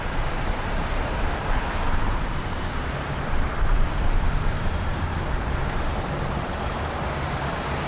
Microphone pointed at planes revving engines on tarmac
East Elmhurst, NY, USA, 3 March 2017, 11:30